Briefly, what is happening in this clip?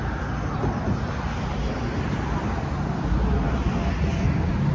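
City street traffic noise.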